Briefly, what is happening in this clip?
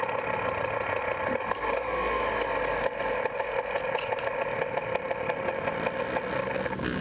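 Honda CR125's single-cylinder two-stroke engine idling steadily while the bike stands still.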